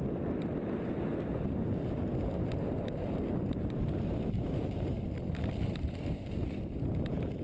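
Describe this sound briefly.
Steady loud rush of wind over a camera microphone mixed with skis sliding and scraping over groomed snow during a downhill ski run.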